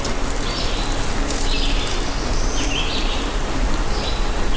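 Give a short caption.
A small songbird calling over and over.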